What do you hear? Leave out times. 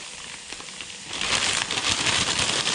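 Stir-fry sizzling in a hot wok. The sizzle grows louder and dies back several times.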